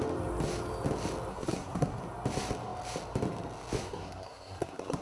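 Fireworks going off: a rapid run of sharp bangs and crackles, with a brief falling whistle near the end.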